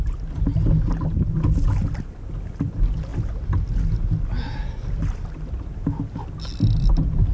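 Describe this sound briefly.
Water splashing and slapping against a plastic kayak hull as a hooked fish tows it along, with wind rumbling on the microphone and scattered knocks on the hull.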